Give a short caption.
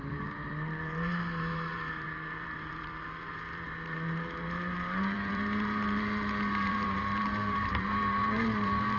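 Snowmobile engine running under throttle while the sled ploughs through deep powder.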